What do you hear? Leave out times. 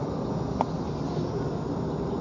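Steady low rumble of distant outdoor background noise.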